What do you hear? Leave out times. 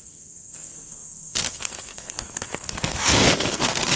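Paper food packaging crinkling and rustling in irregular bursts as burger wrappers and a paper fries bag are handled and pulled open.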